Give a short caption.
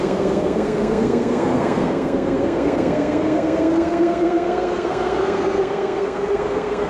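Kyiv metro train pulling out of a station.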